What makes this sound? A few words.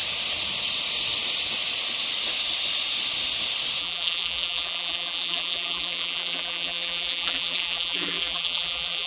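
water spray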